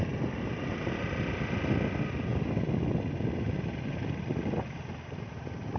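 Motor scooter running at low road speed, its engine hum mixed with wind rushing over the microphone; it eases off a little about four and a half seconds in.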